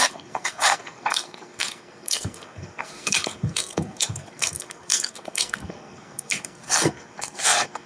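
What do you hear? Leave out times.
Close-miked eating sounds: a person chewing a mouthful of rice and curry by hand.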